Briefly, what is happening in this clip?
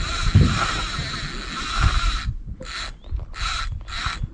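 Spinning reel whirring in repeated bursts, its gears and drag working as a hooked pollack is fought on a bent rod.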